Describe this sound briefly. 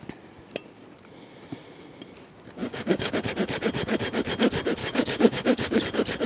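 Hand saw cutting through a dead branch for firewood.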